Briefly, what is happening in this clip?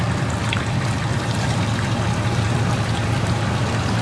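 Tow vehicle's engine running at a steady low hum as it backs the boat trailer down the launch ramp, over a steady watery hiss.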